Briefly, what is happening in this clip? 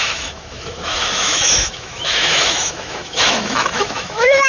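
Breaths blown into rubber balloons to inflate them.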